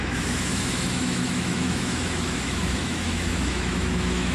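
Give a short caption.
Excavator engine running steadily with hydraulic hiss as it moves a side-clamp vibratory pile driver attachment.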